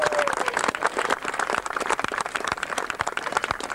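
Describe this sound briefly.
Crowd applauding, many hands clapping.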